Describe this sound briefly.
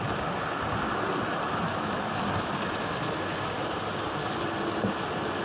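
Model train running along the track.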